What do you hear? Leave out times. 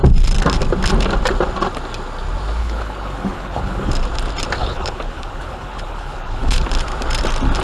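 Suzuki Grand Vitara crawling slowly over a rocky creek bed, heard from inside the cabin. A low engine rumble runs underneath, with knocks and rattles as the wheels climb over the rocks.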